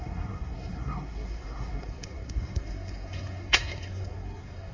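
A short, high, falling chirp from a small animal repeats roughly every half second for the first two seconds, over a steady low hum. A single sharp click comes about three-quarters of the way through.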